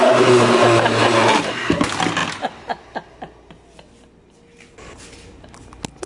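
Osterizer countertop blender motor running with a jar full of beans, a loud steady hum that cuts off about one and a half seconds in. After that, scattered light clicks and knocks at a much lower level.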